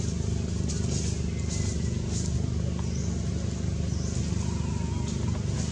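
Steady low mechanical hum, like an engine running at a constant speed, with faint high chirps over it.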